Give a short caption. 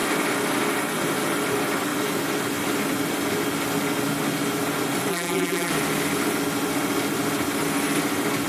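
Benchtop metal lathe running steadily with its three-jaw chuck spinning, a constant motor hum with a faint whine over it.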